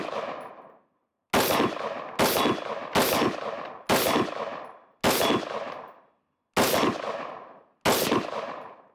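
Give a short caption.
Daniel Defense Mk18 pistol, a 10.3-inch-barrelled 5.56 AR, fired semi-automatically with XM193 ammunition: a string of about thirty sharp shots, some single and some in quick doubles, each trailing off briefly.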